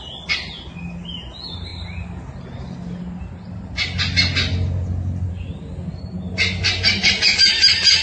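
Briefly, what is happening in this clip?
Bird calls.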